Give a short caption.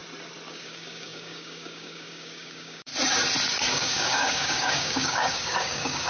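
Cooking in a nonstick kadhai on a gas stove: sizzling, with a steel spoon stirring and scraping through simmering lauki kofta curry.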